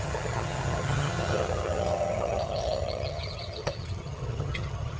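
Low steady hum that eases off after about three seconds, with a faint rapid high pulsing over it; about four seconds in, one sharp clink of a steel strainer set down on a steel pot.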